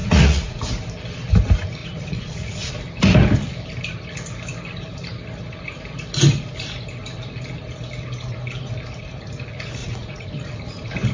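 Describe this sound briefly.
Kitchen handling noises: a few sharp knocks and clatters.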